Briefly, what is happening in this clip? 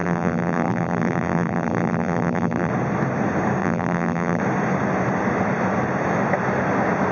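Steady drone of a Cessna's engine and propeller, heard from inside the cabin, as the plane rolls along a grass and dirt airstrip.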